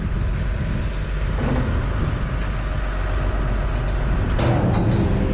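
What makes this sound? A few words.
excavator engine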